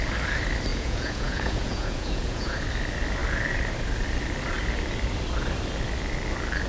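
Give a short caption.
Frogs calling.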